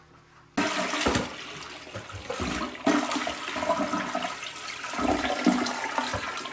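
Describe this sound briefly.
Toilet flushing.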